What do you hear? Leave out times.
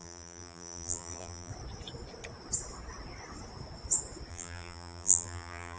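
Steady high-pitched insect chorus, cricket-like.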